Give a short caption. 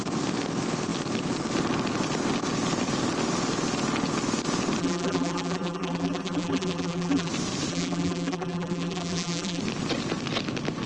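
Forest fire burning: a steady rushing noise with scattered crackles that continues throughout.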